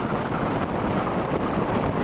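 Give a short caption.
A steady rush of wind on the microphone over the low rumble of a vehicle driving along a winding road.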